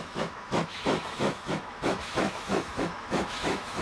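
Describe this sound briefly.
C11 171 steam locomotive working hard from a low speed.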